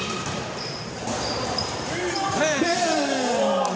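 Basketball game on a hardwood gym floor: the ball dribbling and sneakers squeaking as players run the court. Voices call out near the end, echoing in the large hall.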